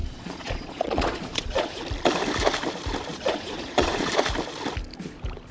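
A hooked trout thrashing at the surface close to the bank, throwing up water in irregular splashes that are loudest from about two to four seconds in.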